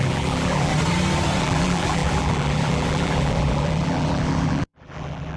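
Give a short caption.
Off-road 4x4 engines working in mud. First an engine runs steadily under load as an SUV drives away.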